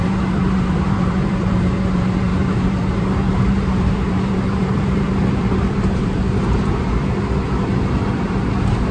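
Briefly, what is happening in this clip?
Honda City's 1.5-litre naturally aspirated four-cylinder petrol engine, heard from inside the cabin at highway speed, with tyre and road rumble. A steady drone whose pitch creeps slowly up as the car keeps accelerating.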